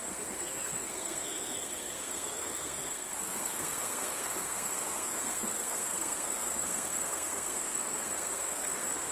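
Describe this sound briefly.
Insects chirring in one steady high-pitched tone, faint, over quiet outdoor background noise, with a few faint brief chirps now and then.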